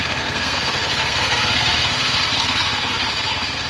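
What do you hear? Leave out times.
Homemade bandsaw mill driven by a stationary engine, running steadily with a fast, even engine beat while the blade saws lengthwise through acacia wood, adding a broad hiss.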